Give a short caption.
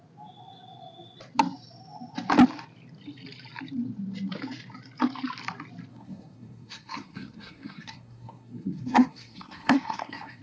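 Water-soaked lumps of roasted dirt crumbling in the hands.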